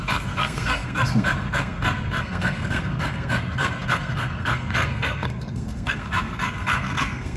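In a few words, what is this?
dog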